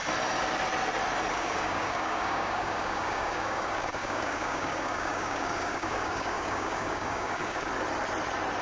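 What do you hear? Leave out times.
1930 Graham-Paige's 207-cubic-inch straight-six engine and three-speed manual gearbox, heard from inside the cabin while driving.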